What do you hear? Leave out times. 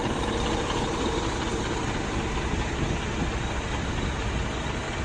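Scania 143M 450 turbocharged V8 diesel idling, heard from in front of the truck.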